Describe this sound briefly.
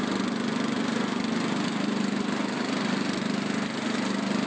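Riding lawn mower engine running loudly and steadily, holding the same speed throughout.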